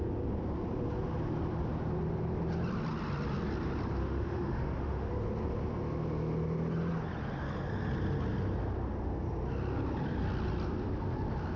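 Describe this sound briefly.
Go-kart engine running hard during a race, its note rising and falling repeatedly as the kart accelerates and slows.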